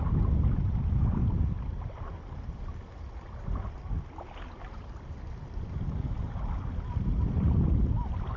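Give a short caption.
River water sloshing and splashing around a person wading through a shallow river, with small splashes throughout.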